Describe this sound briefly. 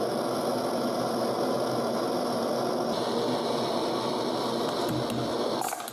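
Brass pressurised blowlamp burning with a steady hiss while its flame heats the gear on a Ford Model T generator shaft.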